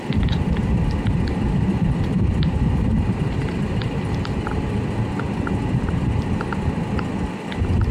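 Low, gusty rumble of wind on the microphone, with faint short high chirps scattered throughout.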